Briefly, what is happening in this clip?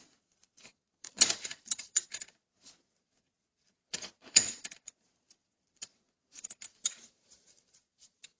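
Socket ratchet clicking in short runs.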